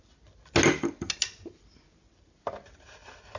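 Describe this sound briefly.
A screwdriver working a screw out of the metal housing of a Kirby Heritage II vacuum.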